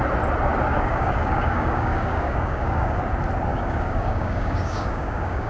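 Steady drone of highway traffic, heaviest in the low range, with a few faint, short high bird calls over it, one about five seconds in.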